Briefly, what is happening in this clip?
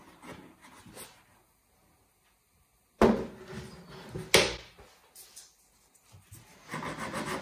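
Sandpaper scrubbing back and forth over a melted cable-tie plastic weld on a cracked plastic bucket, smoothing the seam. It comes in long runs of rapid rubbing with short pauses between them.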